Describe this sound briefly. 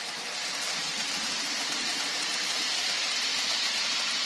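Hornby TT:120 model train with blood and custard coaches running past on the track.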